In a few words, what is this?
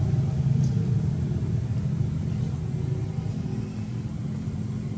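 traffic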